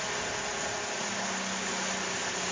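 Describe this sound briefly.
Motorboat engine running at speed while towing, over a steady rush of wind and water wash.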